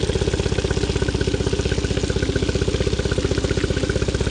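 Mercury 15 HP EFI four-stroke two-cylinder outboard idling steadily with a fast, even pulse, run out of the water on a fresh-water flush and left at idle rather than revved.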